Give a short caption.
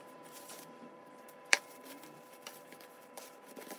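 Cling film crinkling and scattered sharp taps as scone dough is handled and a drinking glass presses down on a wooden cutting board, over a faint steady hum.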